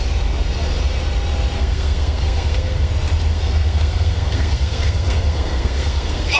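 Steady low rumble of road traffic, with one brief sharp sound about six seconds in.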